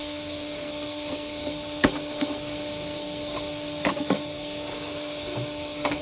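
A steady electrical hum under a few short, separate clicks and knocks from gloved hands handling battery cables and plastic connectors on a Tesla battery pack.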